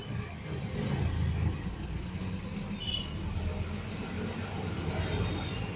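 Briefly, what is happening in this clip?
Passenger bus engine running and road rumble heard from inside the cabin.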